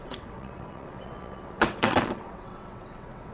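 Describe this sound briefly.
A few light clicks and taps of tool work in a car's engine bay.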